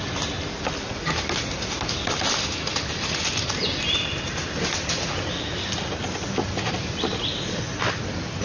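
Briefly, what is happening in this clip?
Scattered crackles and light steps on dry leaf litter, with a few short high chirps now and then over a faint outdoor background.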